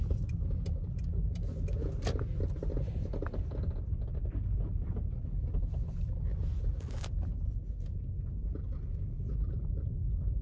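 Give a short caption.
Car cabin noise while driving: a steady low rumble of engine and tyres that grows gradually quieter.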